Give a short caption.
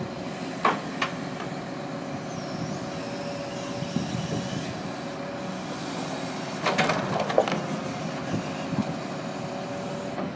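Hydraulic timber crane on a log lorry running with a steady mechanical hum and whine, driven by the truck's engine.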